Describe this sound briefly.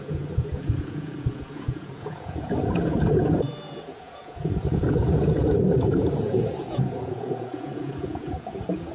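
Scuba divers' exhaled bubbles rumbling and gurgling, heard underwater through the camera, rising and falling in long surges with each breath.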